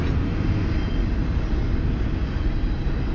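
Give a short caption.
A double-stack intermodal freight train's container-laden well cars rolling past close by: a loud, steady rumble of steel wheels on the rails.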